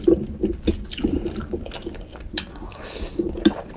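Close-miked wet chewing and lip smacking while eating spicy soupy noodles, with a short slurp a little after three seconds in.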